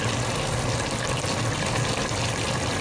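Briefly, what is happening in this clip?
Chicken in a green masala sauce simmering in an open steel pot: a steady bubbling and sizzling over a low hum.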